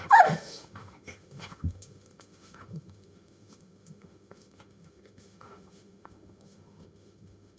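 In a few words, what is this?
dog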